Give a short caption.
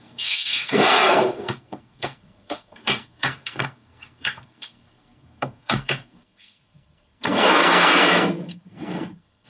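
Small magnetic balls clicking and snapping together as they are handled, in quick irregular clicks.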